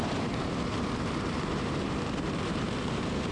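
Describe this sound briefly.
Heavy, steady wind rush over an action camera's microphone on a motorcycle at about 200 km/h, with motorcycle engine and road noise underneath.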